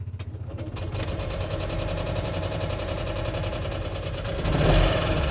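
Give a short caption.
Goggomobil T700's 688 cc two-stroke twin being started and running, heard from inside the cabin.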